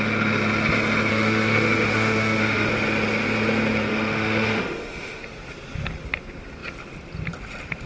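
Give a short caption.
Jet ski engine driving a Flyboard.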